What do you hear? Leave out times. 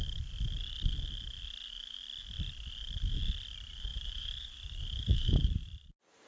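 A dense chorus of frogs keeps up a steady, pulsing high trill, over a loud, gusty low rumble of wind on the microphone.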